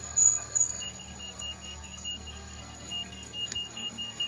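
UK pedestrian crossing signal beeping rapidly in a high, even tone from about a second in, the audible sign that the green man is showing and it is safe to cross. Steady traffic hum underneath.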